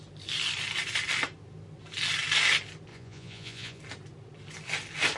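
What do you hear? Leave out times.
Protective wrap rubbing and rustling as it is worked off an iMac's back.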